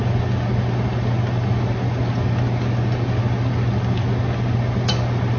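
Steady low mechanical hum under a pan of buttered garlic prawns simmering as it is stirred with a metal spoon. A sharp clink of the spoon on the stainless steel pan comes about five seconds in.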